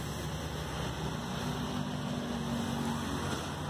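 A motor humming steadily under a wash of outdoor noise, its pitch shifting slightly about halfway through.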